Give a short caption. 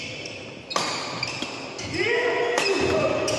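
Badminton doubles play on a wooden court: shoe soles squeaking in short, pitch-bending squeals and sharp racket hits on the shuttlecock, echoing in a large hall.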